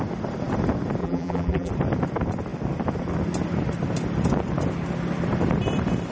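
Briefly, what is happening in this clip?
Wind buffeting the microphone on a moving motorcycle taxi, mixed with the rumble of the ride and the surrounding city traffic.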